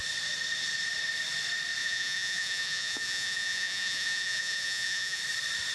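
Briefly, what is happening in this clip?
F-14D Tomcat's General Electric F110-GE-400 jet engines running at idle on the ground: a loud, steady high whine over a low rumble.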